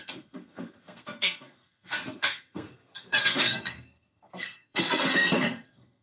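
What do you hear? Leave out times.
Loose metal parts of an antique post drill clinking and clattering against each other in a string of short, separate bursts.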